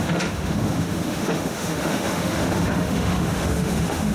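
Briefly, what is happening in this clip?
Metre-gauge steam train on the move, heard from an open wagon: a steady rumble of wheels and running gear on the track, with clickety-clack over rail joints.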